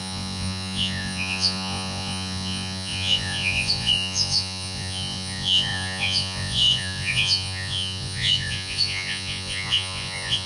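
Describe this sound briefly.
Birds chirping and calling in short notes over a steady high drone of crickets and other insects.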